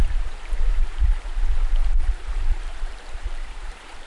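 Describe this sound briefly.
Flowing creek water picked up by an underwater camera.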